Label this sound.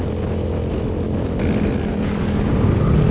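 motorcycle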